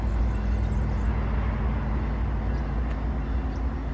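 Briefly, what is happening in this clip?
Vale diesel-electric locomotive running light past the track.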